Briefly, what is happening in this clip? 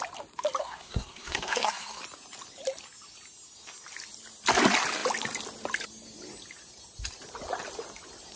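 Water splashing and sloshing in repeated bursts as a large hooked trairão (wolf fish) thrashes in a shallow stream while being handled.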